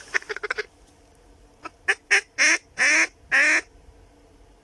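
Duck call blown to imitate a mallard hen's quacking: a fast run of short quacks, then after a pause a series of longer, louder quacks.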